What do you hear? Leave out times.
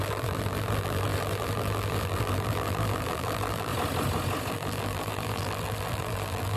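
1996 Ford 4x4 sprayer truck's engine idling steadily, with an even low hum.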